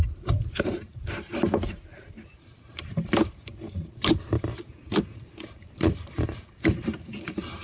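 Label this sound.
slime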